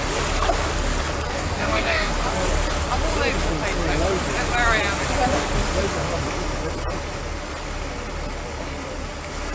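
A boat at sea: a steady low rumble from the motor and wind on the microphone, under a hiss of water, with people talking in the background. The rumble eases slightly near the end.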